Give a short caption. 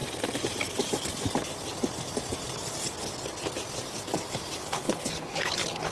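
Wet 2000-grit sandpaper rubbed back and forth by hand over a car's plastic headlight lens: a soft scraping in repeated strokes, with a few light clicks, as the yellowed outer layer is sanded off.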